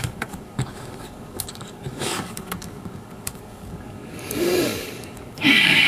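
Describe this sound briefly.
Small sharp plastic clicks and taps as snap-fit plastic model-kit parts are handled and pressed together.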